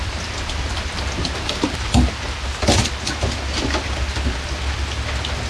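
Steady rain falling on a wet deck and puddles, with scattered sharp drop hits; the loudest knock comes about one and a half seconds in, and another follows a second later.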